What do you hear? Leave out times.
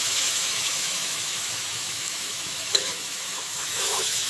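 Water poured into a hot kadhai of frying taro and masala, sizzling and hissing loudly as it hits the pan and the food is stirred.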